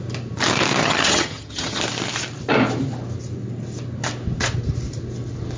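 A tarot deck being shuffled by hand: a long rustle of cards about half a second in and a shorter one just after, then a sharp snap of the cards and a couple of faint ticks.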